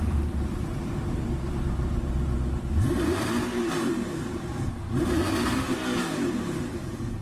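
Audi R8's 4.2-litre V8 through a Fi Exhaust valved catback, idling steadily. About two and a half seconds in it is blipped several times, the pitch rising and falling back with each rev.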